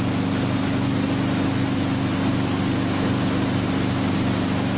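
Motorboat engine running steadily under way at towing speed, over the rush of water from the wake.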